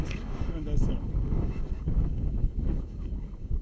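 Wind buffeting an action-camera microphone: a loud, uneven low rumble, with brief snatches of voices in the first second.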